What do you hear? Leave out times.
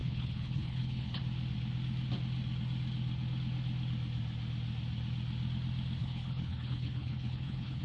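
2017 Dodge Viper ACR's 8.4-litre V10 running at a steady low idle as the car rolls down a car-hauler ramp.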